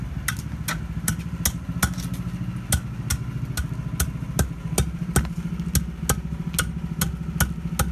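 Quick, repeated strikes of a steel hand tamper packing fresh hot asphalt, sharp taps about two to three a second, over the steady hum of an idling engine.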